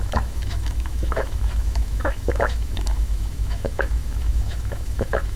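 A person drinking soda through a straw, close to the microphone: about a dozen short sips and swallowing gulps at irregular intervals.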